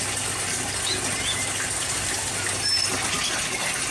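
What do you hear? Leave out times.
Small aviary songbirds chirping.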